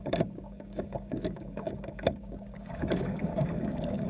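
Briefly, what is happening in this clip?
Underwater sound heard by a scuba diver's camera: a steady low hum with constant crackling clicks.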